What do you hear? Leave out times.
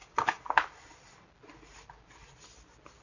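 Hands crushing dry sand-cement lumps and rubbing the gritty powder in a plastic tub.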